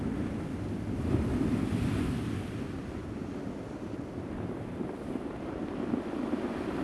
南田村, Daren Township - sound of the waves
In the circular stone shore, The weather is very hot
Zoom H2n MS +XY